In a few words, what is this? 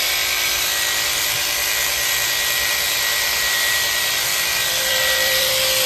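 hair clipper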